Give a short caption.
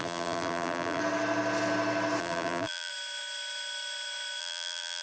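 Metal lathe running with a boring bar cutting a counterbore in steel: a steady machine hum with several constant whining tones.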